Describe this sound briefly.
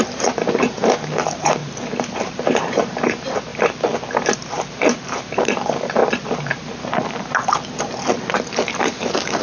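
Chewing and crunching of deep-fried, breadcrumb-coated Japanese curry bread (karē pan), the crisp crust crackling in quick clicks with each chew.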